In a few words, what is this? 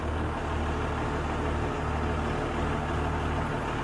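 diesel engine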